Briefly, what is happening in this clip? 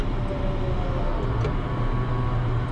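Ship's deck crane machinery running with a steady, loud low drone, and a few faint clicks now and then.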